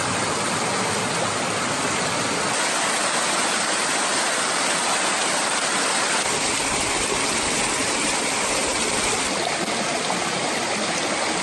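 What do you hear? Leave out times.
Small forest stream rushing steadily over rocks and low cascades.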